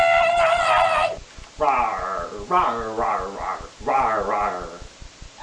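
A person in a dog fursuit howling: one long, steady howl that ends about a second in, then three or four shorter, wavering howls.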